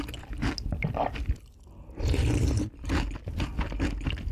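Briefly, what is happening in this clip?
Close-miked chewing of a mouthful of ice-water rice and fresh napa cabbage kimchi, with many short, sharp crunches.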